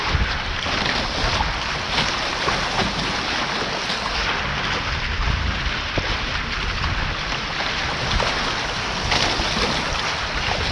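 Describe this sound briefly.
Water rushing and splashing past the hulls of a Taipan 5.7 catamaran sailing at speed, with steady wind rumble on the GoPro's microphone.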